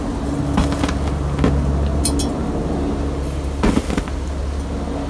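Three sharp ceramic clinks over the first four seconds, over a low steady rumble.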